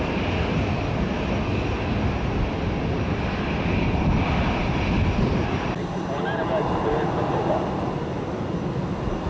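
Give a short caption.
Jet engines of a twin-engine Airbus A320-family airliner at takeoff power, running loud and steady through the takeoff roll and climb-out, with a whining fan tone.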